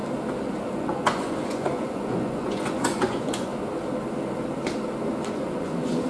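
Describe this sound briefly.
A CD case and its paper booklet being handled: scattered sharp clicks and taps of the case with some paper handling, over a steady low hum.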